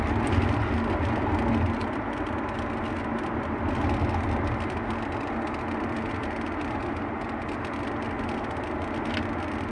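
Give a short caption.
Steady road noise of a car driving along a highway, heard from inside the cabin: a continuous low rumble with a rushing hiss and no change in pace.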